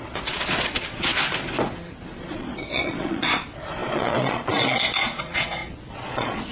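A spoon knocking and scraping against a bowl on a table: scattered clinks, with a loudest cluster of them about five seconds in.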